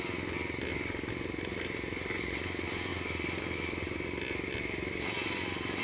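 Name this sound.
dirt bike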